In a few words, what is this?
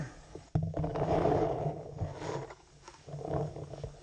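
paintball gun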